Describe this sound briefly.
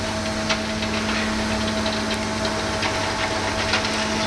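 CAT 301 mini excavator running under load while its hydraulic drum cutter grinds into a concrete wall: a steady engine and hydraulic drone with a constant hum and tone, overlaid by a continuous crackle of the cutter chewing concrete.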